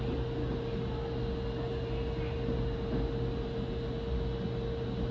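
Steady background hum of an empty underground metro platform: a low rumble with one constant tone above it, unchanging throughout.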